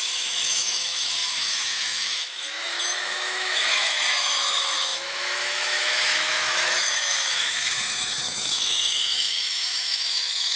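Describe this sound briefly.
Handheld power grinder cutting stone: a steady high hiss.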